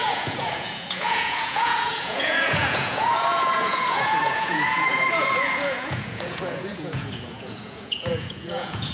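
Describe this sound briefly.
Basketball bouncing on the court floor as it is dribbled and played, under spectators' and players' voices and shouts that carry on without a break.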